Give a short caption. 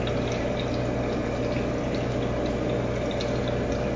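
Drinkwell Platinum pet fountain running: a thin stream of water trickling steadily from the spout into the bowl, over a steady low hum.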